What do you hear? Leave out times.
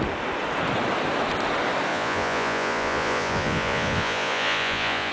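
Ocean surf breaking on a beach.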